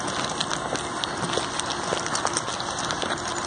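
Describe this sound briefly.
Footsteps walking through grass, a steady rustle scattered with many irregular light clicks and crackles.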